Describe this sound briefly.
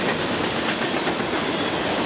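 Freight train tank cars rolling past close by: a steady rumble and clatter of wheels on the rails.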